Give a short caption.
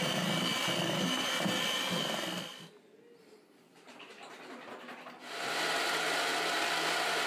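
Electric hand mixer running, its beaters churning a thick creamy mixture in a stainless steel bowl.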